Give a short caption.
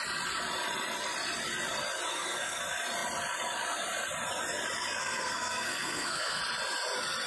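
Rotary carving tool with a small burr bit running steadily as it grinds onyx marble: a continuous whine over a grinding hiss.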